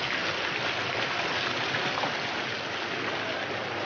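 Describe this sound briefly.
Steady noise of a large crowd: a dense, even hiss with faint scattered crackles.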